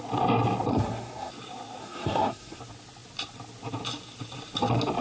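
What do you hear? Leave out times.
Mountain bike riding down a rough dirt trail.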